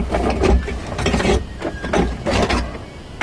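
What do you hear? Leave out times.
Handling noise from a washing-machine motor armature being turned and worked by hand on a workbench: irregular scrapes and rustles.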